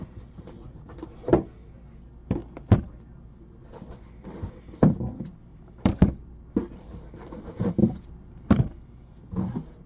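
Shrink-wrapped Panini Black Gold football card boxes being set down and shifted on a table mat: a string of short thuds and knocks about a second apart, with a little plastic rustle between them.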